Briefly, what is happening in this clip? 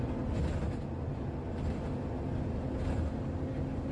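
Scania OmniDekka double-decker bus under way, heard from the upper deck: a steady diesel engine and drivetrain drone whose pitch slowly rises and falls as the bus accelerates and changes gear. Short rattles and knocks from the body and fittings are heard over the road.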